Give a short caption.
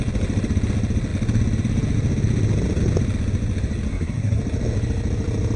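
ATV engine running steadily as it is ridden over mud and gravel, the engine note rising and falling a little with the throttle.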